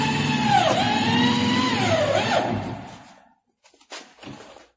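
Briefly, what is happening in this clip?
Corded electric drill working into the plywood wall of a shipping crate. Its motor whine dips and recovers in pitch as it loads up. It runs in three spells.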